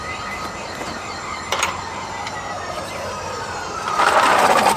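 A passing motor vehicle, its engine note falling in pitch as it goes by and loudest about four seconds in; a single sharp knock about a second in.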